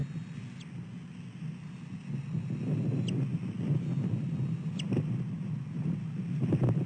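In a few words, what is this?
wind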